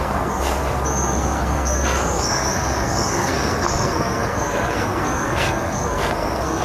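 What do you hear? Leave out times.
Small birds chirping.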